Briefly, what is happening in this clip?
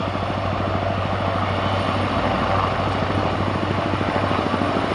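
Leonardo helicopter lifting off and flying past, rotor and turbine noise.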